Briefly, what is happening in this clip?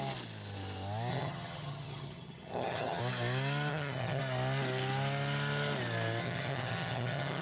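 Modified petrol brushcutter with a recently replaced engine, running at cutting speed while mowing grass.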